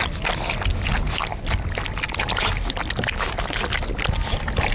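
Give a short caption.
Several puppies lapping milk from a bowl close to the microphone: a dense, fast run of wet clicks and splashes.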